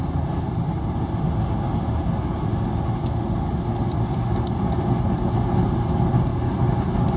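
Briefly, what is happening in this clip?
A car heard from inside its cabin at motorway speed: an engine hum over heavy tyre and wind noise.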